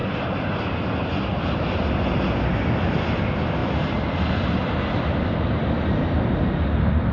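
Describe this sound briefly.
Boeing 767-300 freighter's twin turbofan engines at takeoff power.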